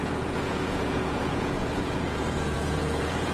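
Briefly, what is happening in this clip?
Heavy machinery running steadily: a large SANY crawler excavator's diesel engine working rock.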